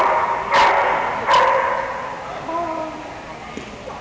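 A dog barking three times, loud and sharp, about two-thirds of a second apart, echoing in a large metal-walled arena.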